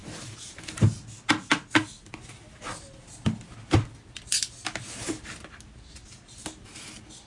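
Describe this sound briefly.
A cardboard shipping box being handled and opened.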